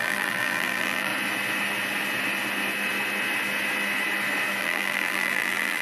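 Black+Decker planetary stand mixer running steadily, its motor giving an even hum and whine that holds one pitch, as it whips instant coffee, sugar and hot water into a thick creamy foam.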